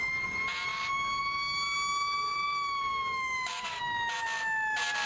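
Fire apparatus Federal siren wailing, its pitch slowly rising and then falling, with short air horn blasts over it: one about half a second in, then a rapid series of blasts from near the end onward.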